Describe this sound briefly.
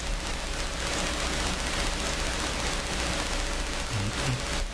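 Loud, steady crackling hiss from a noisy microphone recording.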